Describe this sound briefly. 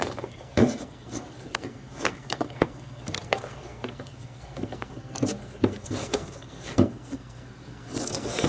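Handling noise: irregular clicks, knocks and scrapes as a multimeter and its test leads are set up on a condenser's top panel, with rustling swishes from the camera being moved. A low steady hum runs underneath.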